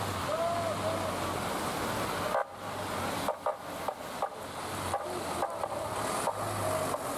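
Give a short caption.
Busy street traffic with a bus pulling away, car horns and distant voices.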